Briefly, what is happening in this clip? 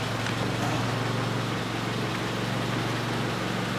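Honda EP3 Civic engine idling steadily with a constant low hum.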